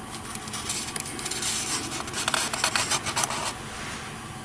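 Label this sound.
rustling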